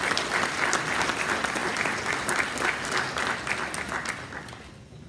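Audience applauding: many hands clapping at once, dying away about four and a half seconds in.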